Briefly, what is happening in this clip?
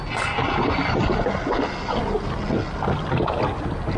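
Water splashing and irregular knocks and thumps around a river raft.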